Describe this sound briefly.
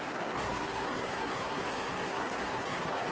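Steady rushing of a swift, muddy river.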